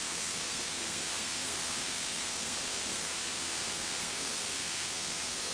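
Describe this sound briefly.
Steady, loud hiss of recording noise with a faint low hum underneath, unchanging throughout; no other sound comes through.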